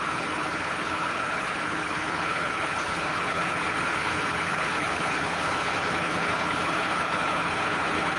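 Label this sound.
tractor engine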